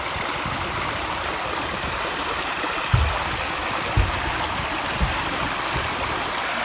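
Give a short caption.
Small creek running over rocks, a steady gentle babbling of water.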